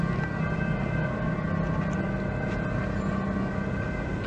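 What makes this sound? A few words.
ambulance siren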